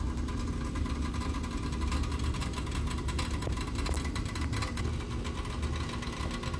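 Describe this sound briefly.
A steady mechanical hum with a few sharp clicks.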